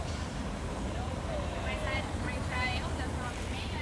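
Outdoor street ambience: passers-by talking close by over a steady low rumble. The voices come in bursts through the second half.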